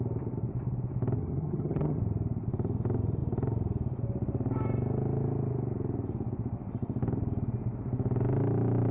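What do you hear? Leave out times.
Motorcycle engine running while riding, its pitch rising and falling with the throttle, with several louder rushes of noise along the way.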